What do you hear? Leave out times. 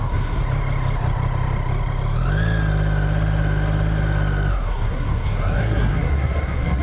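Motorcycle engine running while riding.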